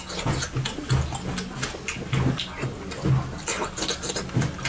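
Close-miked mouth sounds of someone eating seafood: irregular wet chewing, smacking and sucking with many small clicks.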